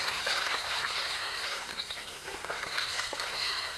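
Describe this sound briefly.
A pack of African wild dogs feeding on an impala carcass: scattered short, high chirping calls over a busy patter of small clicks and scuffles as they tear at the kill.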